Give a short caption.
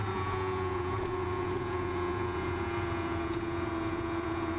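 Racing motorcycle engine held at high revs, heard from an onboard camera.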